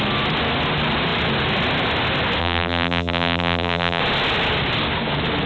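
Monster truck's big engine running very loud and steady under load as the truck climbs up onto and drives over a row of cars.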